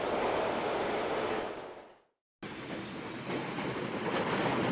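Recorded sound of a metro train running on its track, a steady rumble and rush that fades out about one and a half seconds in. After a brief dead silence, another train running recording fades in and holds steady.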